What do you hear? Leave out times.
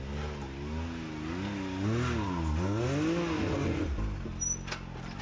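Can-Am Maverick X3 side-by-side's three-cylinder engine idling.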